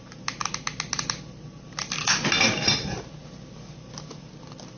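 Handling noises from hot-glue crafting with a stiff, starched satin flower: a run of small sharp clicks, then a louder cluster of knocks and crinkles about two seconds in as the glue gun is put down and the petals are handled.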